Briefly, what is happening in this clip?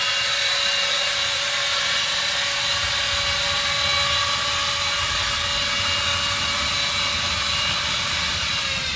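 Engine and propeller of a motoring sailboat heard underwater through a hydrophone: a steady whine of several held tones over a hiss, slowly fading.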